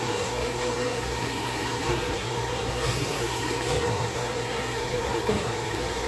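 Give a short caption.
Hydraulic power unit of a Pines 075 CNC tube bender running with a steady whine.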